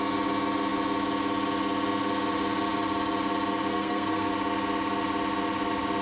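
Loud, steady electrical buzz of an Xpelair Taurus T10 fan fed about 2,000 volts from a microwave oven transformer, a harsh many-toned hum that holds unchanged.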